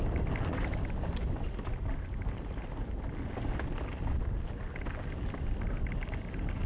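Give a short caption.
Mountain bike ridden down a dirt forest trail, heard from a helmet camera: wind rushing over the microphone, tyres on dirt and the bike rattling and clicking over bumps.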